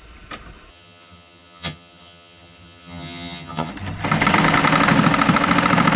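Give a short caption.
A few sharp clicks.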